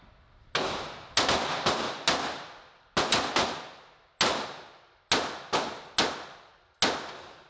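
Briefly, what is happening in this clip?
Ported Glock 17 9mm pistol firing a long string of about thirty shots, in quick runs of three or four and in pairs with short pauses between them. Each report rings out and fades.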